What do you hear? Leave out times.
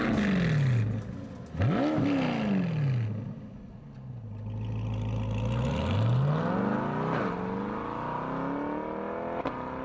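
Chevrolet Corvette C8 Stingray's LT2 V8 through a Fi valvetronic catback exhaust, with the valves open: repeated sharp revs that rise and fall back to idle.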